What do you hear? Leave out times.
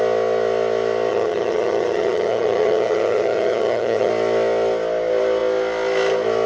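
Electric scroll saw running steadily, its motor humming at a constant pitch as the blade cuts through thin 5 mm plywood.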